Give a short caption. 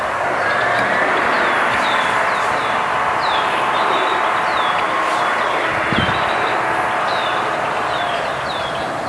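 Wetland ambience: small birds give short, high, down-slurred chirps over and over against a steady hiss.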